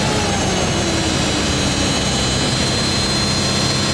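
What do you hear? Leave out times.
2009 GM 6.0L gasoline V8 running at idle with a steady low hum.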